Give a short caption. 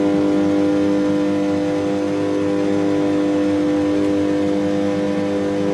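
Stand-up tanning booths running: a steady electrical hum with the whir of cooling fans, unchanging throughout.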